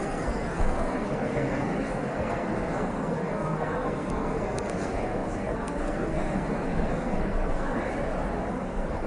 Teatro Biondo Palermo (romanlux)
Pubblico allintervallo (edirol R09HR)